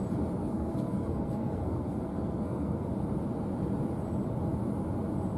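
Passenger train running at speed, a steady rumble of wheels on track heard from inside the carriage.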